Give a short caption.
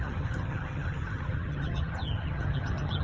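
Yellowhammer singing: a run of quick, evenly repeated short notes, with a few sharper falling chirps around it. A steady low rumble runs underneath.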